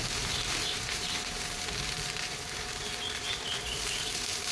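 Rice frying in ghee and butter in a kadhai, with a steady soft sizzle and the light scrape and clatter of a wooden spatula stirring it. A faint steady tone runs beneath.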